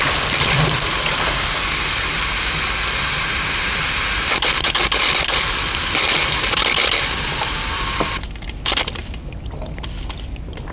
Sint-Annabos, Antwerpen, België - Malfunctioning valve
[H4n Pro] Malfunctioning valve on a water pipeline through Sint-Annabos.
24 February 2019, ~13:00